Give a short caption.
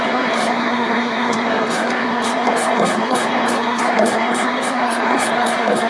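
Steady machine drone.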